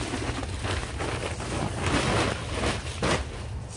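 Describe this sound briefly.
Dry fallen leaves rustling and pouring out of a paper leaf bag as it is shaken and emptied onto a pile, with the crinkle of the heavy paper.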